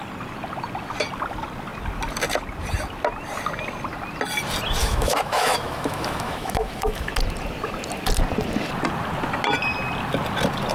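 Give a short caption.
Cleaver chopping raw chicken wings on a wooden board: irregular sharp chops and knocks, some in quick pairs, over a steady background hiss.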